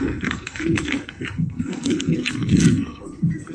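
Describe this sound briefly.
A domestic cat chewing dry kibble.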